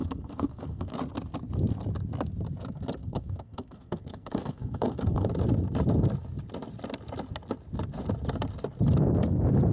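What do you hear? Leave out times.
Fish being picked out of a nylon gill net and dropped into a plastic bucket: irregular taps, knocks and rustling of the net and fish against the plastic.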